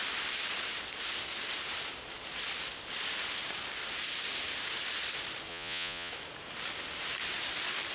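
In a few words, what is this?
dry fern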